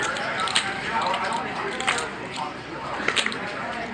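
Low background murmur of voices around a poker table, broken by a few short sharp clicks of clay poker chips being handled.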